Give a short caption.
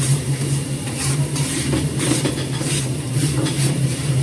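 Spatula scraping and stirring semolina as it roasts in a non-stick wok, a short scrape with each stroke, over a steady low hum.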